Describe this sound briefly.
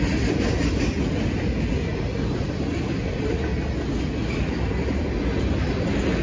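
Freight train cars rolling past: a steady rumble of steel wheels on the rails, with repeated clacks as the wheels cross rail joints and brief higher-pitched bursts from the wheels.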